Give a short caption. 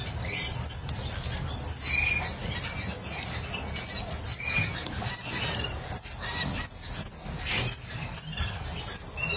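Canaries calling.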